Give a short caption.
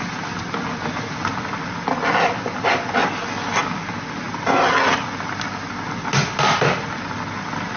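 A pot of Korean spicy chicken stew bubbling quietly on a gas stove, with a handful of short knocks and clatters as potato chunks and minced garlic are dropped into the pot.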